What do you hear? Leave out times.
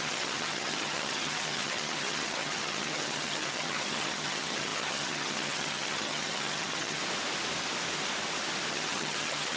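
Tall, narrow waterfall making a steady, even rush of falling water.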